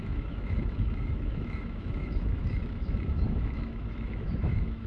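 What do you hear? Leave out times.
Bicycle riding along an asphalt road: wind rushing over the microphone and tyres rolling on the road surface make a steady rumble.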